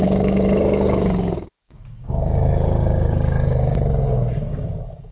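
Two long, deep animal roars, the second a little lower in pitch and fading away near the end.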